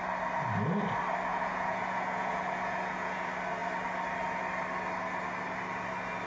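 A steady hum with a hiss over it, an even whirring room noise with one fixed low tone. A brief low sound rises and falls about half a second in.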